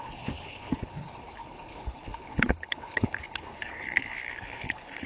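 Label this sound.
scuba regulator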